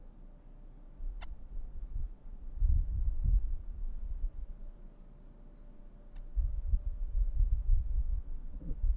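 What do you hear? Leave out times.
Wind buffeting a small camera's microphone: a low rumble that swells and fades in gusts, with a couple of faint clicks.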